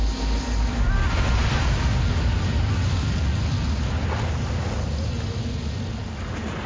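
Ocean surf breaking against sea cliffs: a steady wash of waves and wind over a deep low rumble.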